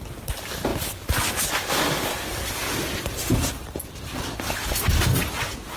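Scattered knocks, clicks and handling noises of a toy slot machine being moved and handled, with a sharp click just after the start and a few heavier thumps near the end.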